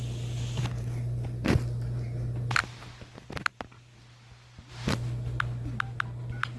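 Fingertips tapping on a phone's touchscreen: single sharp clicks every second or so, then four in quicker succession near the end, over a steady low hum.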